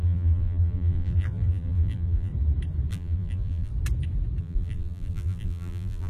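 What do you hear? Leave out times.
Low steady rumble of a car driving, heard from inside the cabin.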